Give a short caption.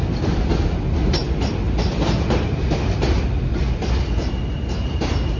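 R160A subway train running into the station, its wheels clicking over the rail joints with the clicks coming further apart as it slows.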